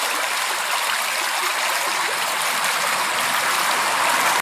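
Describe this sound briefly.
Shallow brook babbling over stones: a steady rush of running water.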